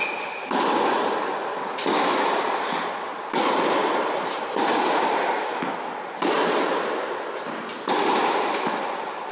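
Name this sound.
tennis racket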